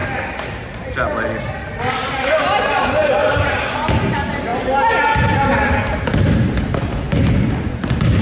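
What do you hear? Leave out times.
Basketball being dribbled on a hardwood gym floor, with indistinct shouting from players and spectators echoing in a large gym.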